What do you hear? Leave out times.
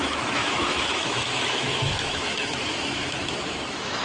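Model class 47 diesel locomotive running along the track: the whir of its electric motor and the running noise of its wheels on the rails, swelling and dipping several times as it moves round the layout.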